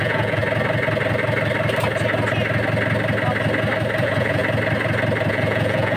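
Fishing boat's engine running steadily, a constant drone with no change in speed.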